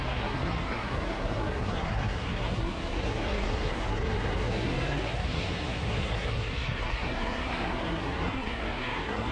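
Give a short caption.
Strong steady wind buffeting the microphone, mixed with the wash of waves on the water.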